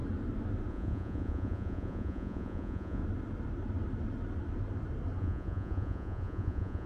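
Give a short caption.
Steady low rumble of an Airbus A320's cabin noise from airflow and engines, heard inside the aircraft's lavatory.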